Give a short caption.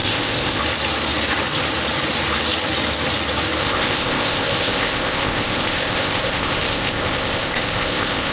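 Karaage chicken pieces deep-frying in hot oil: a steady sizzling hiss with fine crackles.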